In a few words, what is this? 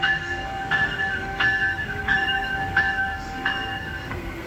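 electric locomotive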